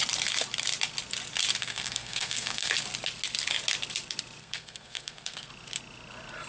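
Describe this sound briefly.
Small clear plastic packets of diamond-painting drills crinkling and crackling as they are handled and turned in the fingers, in irregular sharp crackles.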